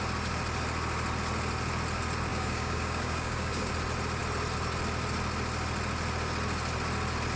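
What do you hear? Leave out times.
Farmtrac 60 Classic T20 tractor's diesel engine running steadily.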